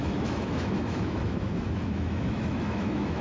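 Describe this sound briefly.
Freight wagons of a long mixed freight train, covered sliding-wall wagons and tank wagons, rolling past close by at steady speed. Their wheels rumble and clickety-clack continuously over the rails.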